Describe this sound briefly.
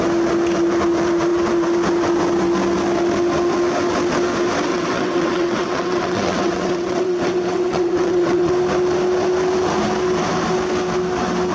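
EP08 electric locomotive hauling an Intercity train pulling out.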